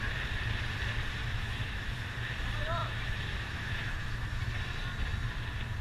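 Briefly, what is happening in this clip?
Wind buffeting the microphone and the low rumble of a motorbike riding along a street, steady throughout.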